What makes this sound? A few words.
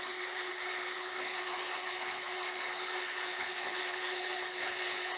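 drill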